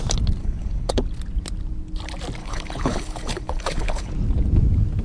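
Wind rumbling on the microphone aboard a fishing kayak, with scattered sharp knocks and clicks from handling a freshly caught speckled trout, and a noisier stretch of hiss about midway.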